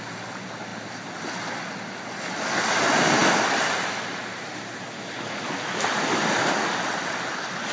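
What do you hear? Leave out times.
Small waves breaking and washing onto a sandy shore.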